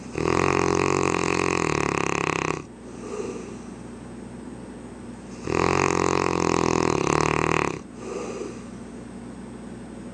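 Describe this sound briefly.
A sleeping mastiff snoring.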